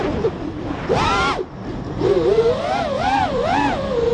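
Brushless motors and propellers of a 5-inch FPV quadcopter (T-Motor F40 V2 motors) whining as heard from the onboard camera, the pitch sweeping up and down with hard throttle punches. Pitch and level drop briefly about one and a half seconds in as the throttle is cut, then the whine wavers and settles to a steadier pitch near the end.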